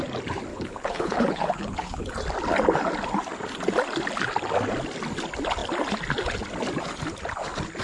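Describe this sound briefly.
Kayak being paddled on a river: uneven swishes and splashes of paddle strokes in the water.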